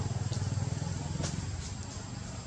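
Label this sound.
engine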